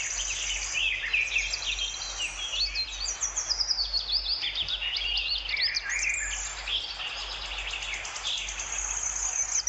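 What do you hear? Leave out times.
Birds chirping and singing, many short rising and falling calls overlapping throughout.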